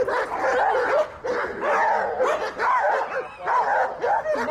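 Groenendael Belgian shepherd barking in a rapid, excited run, with high-pitched yelps and whines between the barks, as it strains at its leash.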